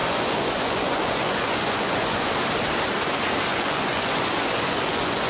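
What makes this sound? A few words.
waterfall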